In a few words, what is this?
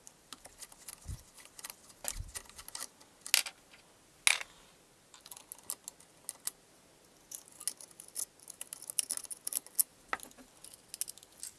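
drill parts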